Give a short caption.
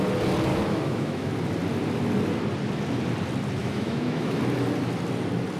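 Engines of several demolition derby cars running and revving together, their pitches rising and falling against one another.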